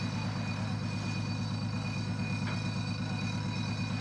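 A 1967 LCVP Higgins landing craft's engine running steadily, with an even, rapid low throb.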